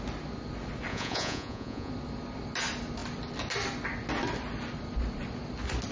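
Metallic foil party decorations being handled, rustling in several short bursts, the loudest about two and a half seconds in.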